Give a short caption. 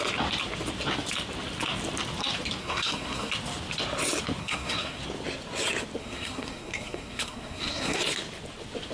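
A person eating with chopsticks from a bowl of rice and stew: close chewing and mouth smacks, mixed with many short, irregular clicks of chopsticks against the bowl.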